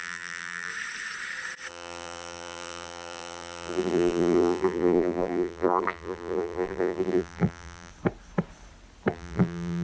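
Experimental soundtrack of noise textures: a steady hiss that changes character about two seconds in, then a rustling, crackling noise, then five sharp clicks near the end.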